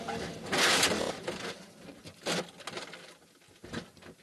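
Onboard sound of an LMP2 prototype racing car crashing: a loud impact about a second in, then a few scattered knocks and clatters that die away as the car comes to rest.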